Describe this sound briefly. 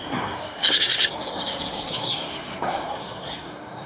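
Songbirds singing.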